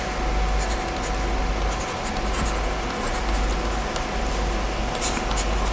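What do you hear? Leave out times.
Stylus scratching and tapping faintly on a tablet as words are handwritten, over a steady low hum.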